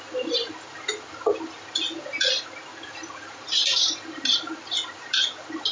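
Spatula scraping and stirring vegetables in a wok: a series of short, irregular scrapes and taps, loudest about three and a half seconds in and again near the end.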